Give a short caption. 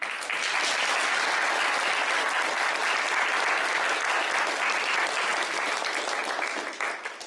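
Audience applauding.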